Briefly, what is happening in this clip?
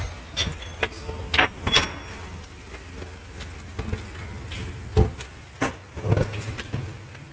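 Handling sounds of bicycle assembly.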